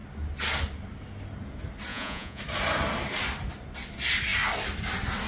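Rubbing and scraping handling noise in a few bursts, one scrape falling in pitch, as hands work the screw-on connector and cable of an electric wheelchair's control lead.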